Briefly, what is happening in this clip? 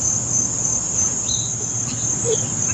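Steady, high-pitched chorus of insects trilling, with a few faint short chirps over it.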